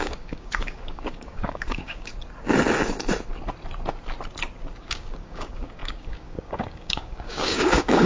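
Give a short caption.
Close-miked eating of wide Chinese glass noodles.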